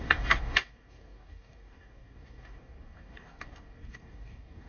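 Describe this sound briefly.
Clicks and light knocks of a hand tool working on the metal cylinder head of a Honda four-stroke brush cutter engine, undoing the head cover.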